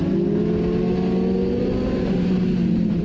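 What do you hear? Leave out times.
Several motorcycle engines revving, their pitches rising and falling and overlapping one another.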